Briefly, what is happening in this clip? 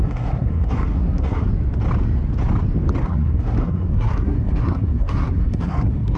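Thoroughbred gelding galloping on turf.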